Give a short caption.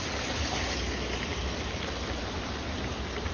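Steady hiss of light rain falling on wet paving, with faint scattered drop ticks and a low rumble that swells and fades underneath.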